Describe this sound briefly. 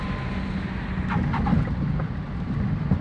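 Inside the cabin of a Piper Seneca twin-engine plane: the engines drone steadily on final approach, with a high whine that dies away.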